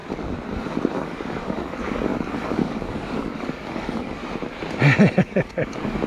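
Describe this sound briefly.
Electric mountain bike grinding uphill through soft, deep snow: a steady crunching and churning of the tyres in the snow as the rider pedals hard with little headway.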